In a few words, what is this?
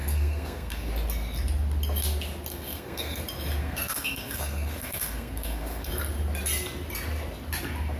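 cutlery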